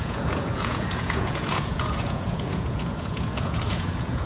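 A paper food wrapper crinkling and rustling as food is picked out of it, densest in the first two seconds, over a steady low background hum.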